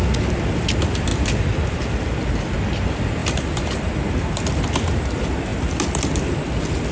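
Busy city street ambience: a steady low rumble of traffic and crowd, with scattered sharp clicks and taps of footsteps on pavement.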